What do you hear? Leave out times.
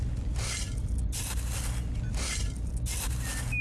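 Dry sand and cement scooped with a tiny toy shovel and tipped into a miniature mixer drum.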